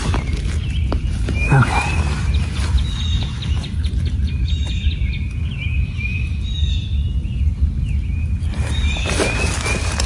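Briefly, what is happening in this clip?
Bare hands digging in forest soil and leaf litter.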